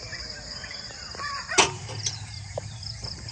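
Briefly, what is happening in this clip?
Insects chirring steadily in the evening.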